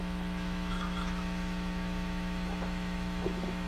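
Steady electrical hum with several faint steady overtones, and a faint brief sound about three and a half seconds in.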